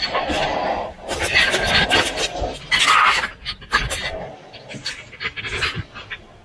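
Heavy breathing close to the microphone, with footsteps crunching and crackling over dry leaves and debris.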